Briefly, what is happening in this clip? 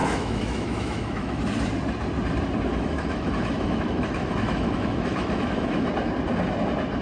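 Hankyu 1000 series electric train pulling out of the station and accelerating past. The traction motors whine, rising in pitch, over rhythmic wheel clacks on the rail joints.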